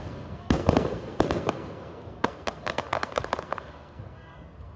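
Aerial fireworks bursting overhead: loud sharp bangs in quick clusters, then a rapid run of crackling that dies away. Near the end a faint alarm starts sounding, set off by the blasts.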